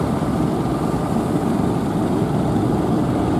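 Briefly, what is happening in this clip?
Engines of wooden fishing boats running steadily in a low drone, mixed with the wash of waves.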